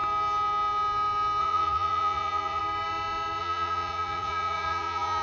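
A band's slow instrumental intro: a sustained, drone-like chord of long held notes. A high note on top steps up slightly in pitch about two and a half seconds in and drops just before the end.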